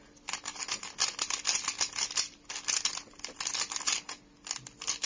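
Cheap plastic 3x3 puzzle cube being turned quickly by hand, its layers clicking and clattering in quick runs that start about half a second in, with a couple of short pauses. The cube has almost no corner cutting.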